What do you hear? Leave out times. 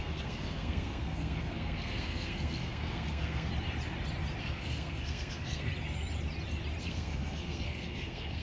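Many small birds chirping and calling at once, a dense, continuous chatter of high chirps from birds all around.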